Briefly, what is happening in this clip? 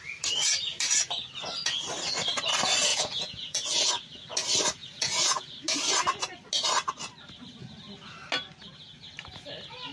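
A spatula stirring and scraping thick duck curry in an aluminium pot, with a run of clinks and knocks against the pot's metal.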